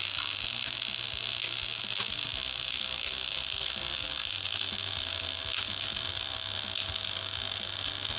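MIG welding arc from a Harbor Freight Titanium welder: a steady crackling sizzle with scattered sharp pops, as a bead is run in small circles along a butt joint in thin steel plate.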